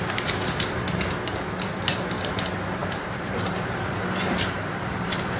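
Dry rice grains rustling and clicking against a clear plastic container as a black-capped lory digs and tumbles in it: a quick run of crisp clicks over the first few seconds, then a few more near the end.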